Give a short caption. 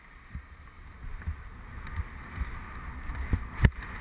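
Mountain bike ridden over concrete skatepark ramps: a steady rumble of knobbly tyres rolling on concrete with wind noise on the microphone, broken by several sharp knocks and clatters as the bike lands and rattles.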